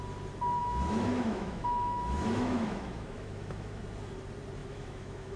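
A 1995 Jeep Grand Cherokee's engine running just after starting, blipped twice, about a second and two seconds in, then settling to a steady idle. A dashboard chime sounds a steady tone, restarting about every second and a quarter, and stops about two seconds in. The engine starting and running is the sign that the repaired engine computer (PCM) has cured the no-start.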